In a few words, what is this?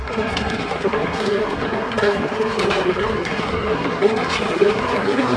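band saw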